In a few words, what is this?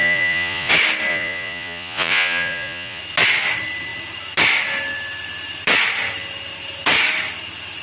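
hammer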